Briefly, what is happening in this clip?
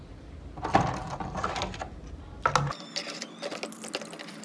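A toothbrush scrubbing a black plastic MacBook lid in a tub of water: fast, scratchy bristle strokes with splashing and dripping.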